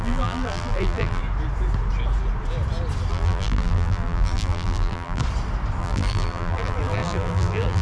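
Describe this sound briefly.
Basketball bouncing on an outdoor hard court as a pickup game is played, scattered sharp thuds over a steady low rumble.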